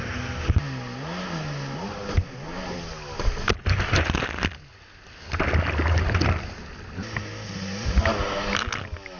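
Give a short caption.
Yamaha SuperJet stand-up jet ski's engine revving up and down as it runs over chop, with water spray hissing around the hull.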